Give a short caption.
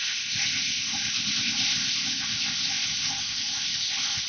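Water running from newly installed bathroom sink taps into the basin, a loud steady hiss.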